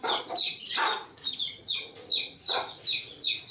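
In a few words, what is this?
duckling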